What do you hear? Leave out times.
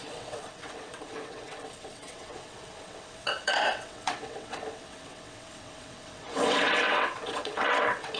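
Kitchenware being handled while sauerkraut is packed into a stoneware crock: a wooden stick working shredded cabbage, and a glass jar of water set on top as a weight. Scattered knocks and clinks of glass against ceramic, two short scraping bursts, and a quick run of light ticks.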